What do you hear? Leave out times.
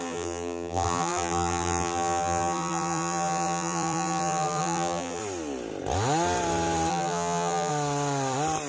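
Neo-Tec NCS5800 58cc two-stroke chainsaw bucking ash logs.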